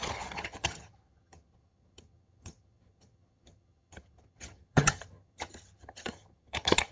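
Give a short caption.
A paper blind bag being torn open and crumpled by hand: several bursts of tearing and crinkling paper, with sharp handling clicks in between.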